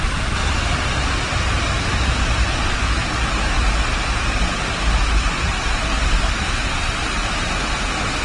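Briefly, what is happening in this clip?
Steady outdoor background noise: a low rumble under an even hiss.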